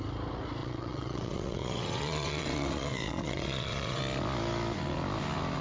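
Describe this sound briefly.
KTM 525 XC quad's single-cylinder four-stroke engine running under way on a dirt track, the pitch rising and falling with the throttle.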